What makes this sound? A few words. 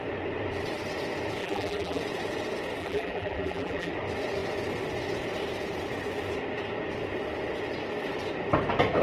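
hand scrubbing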